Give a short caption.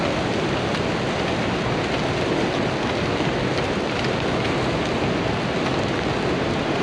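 Steady rush of fast-flowing river water, an even wash of noise with no breaks.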